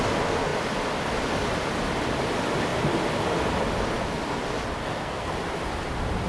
sound of the waves
Zoom H2n MS +XY
Taitung County, Taiwan